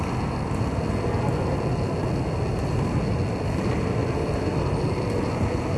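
Roller hockey skates, their wheels rolling on the rink floor, making a steady low rumble with no distinct impacts.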